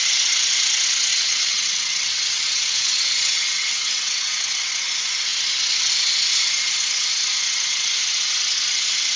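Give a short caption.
Spinning bar blade of a Lego Technic battlebot, driven by two Lego RC motors.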